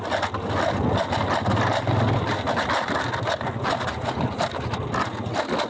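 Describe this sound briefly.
Vehicle engine running steadily while driving, with frequent rattles and knocks over the top.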